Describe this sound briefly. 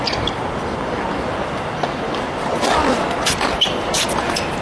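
Tennis ball being struck by rackets and bouncing on the court during a rally: a few scattered hits early.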